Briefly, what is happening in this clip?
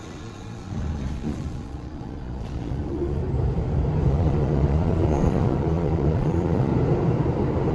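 New York City subway train running through an underground station.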